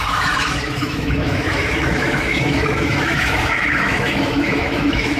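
Steady rushing noise of a moving train, heard at its open doorway as it rolls along.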